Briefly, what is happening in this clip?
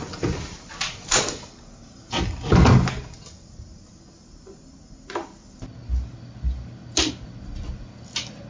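Rustling and knocks.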